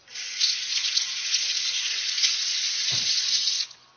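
Kitchen faucet running water over a tomato held in the sink to rinse it: a steady hiss that comes on sharply just after the start and is shut off sharply just before the end. A dull bump sounds shortly before the water stops.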